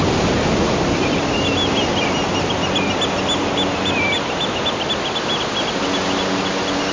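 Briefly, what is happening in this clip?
Ocean surf washing steadily.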